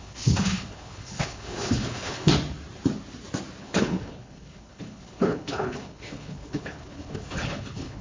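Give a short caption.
Irregular knocks, clunks and rubbing from hand work on aluminium framing and wall panels.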